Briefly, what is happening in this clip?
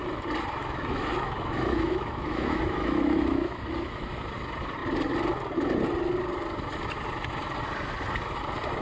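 Single-cylinder four-stroke dirt bike engine running under load on a trail, revving up and down in short surges as the throttle is worked.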